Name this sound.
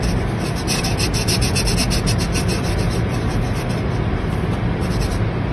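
marker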